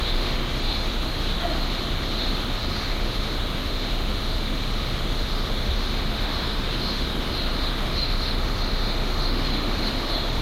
Fengfu Station, 後龍鎮校椅里 - At the station platform
Station information broadcast, High-speed train passing through, Footsteps